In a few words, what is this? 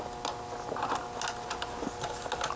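handling parts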